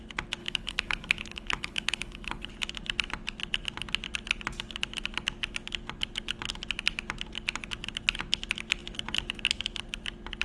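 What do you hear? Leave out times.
Continuous fast typing on a Geonworks Frog mechanical keyboard with lubed 43 Studio Opblack linear switches on an aluminium plate and CRP R4 keycaps: a dense stream of keystrokes.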